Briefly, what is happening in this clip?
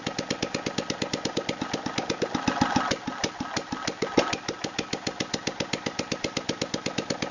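Small single-cylinder BSA slanted-cylinder stationary engine running in a rapid, even firing beat.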